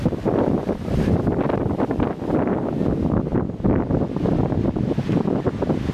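Wind buffeting the camera's microphone: a loud, uneven gusting noise that rises and falls rapidly throughout.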